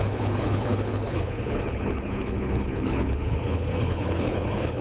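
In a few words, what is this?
airboat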